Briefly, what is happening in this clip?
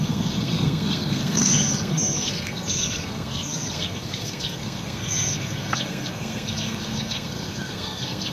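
Nestlings begging for food.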